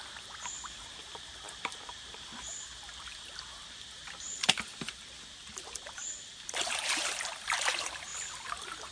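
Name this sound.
wading splashes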